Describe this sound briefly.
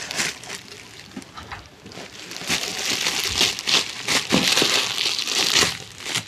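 Plastic packaging and a cardboard toy box being handled: crinkling, rustling and tearing.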